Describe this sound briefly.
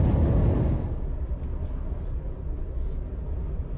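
Steady road and wind noise of a pickup truck driving at highway speed, heard from inside the cab.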